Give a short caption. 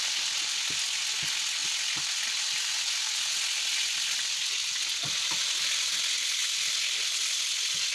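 Chicken pieces frying in hot oil in a pan: a steady sizzle with scattered small crackling pops. The chicken is being browned for colour, not yet cooked through.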